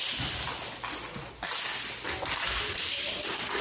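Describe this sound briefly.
Hockey sticks clacking and knocking against each other and the hard plastic rink floor during a scramble at the net: sharp, irregular taps over a steady high hiss.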